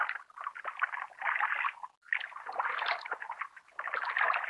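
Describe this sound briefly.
Double-bladed kayak paddle dipping and pulling through calm water.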